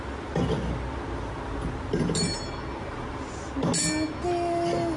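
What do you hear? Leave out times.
Bronze (kansa) goblets being set down on a cabinet shelf one at a time.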